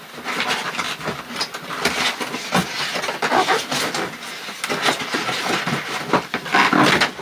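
White foam packing insert being worked loose and pulled out of a cardboard box: irregular scraping, rubbing and rustling of foam against cardboard, loudest shortly before the end.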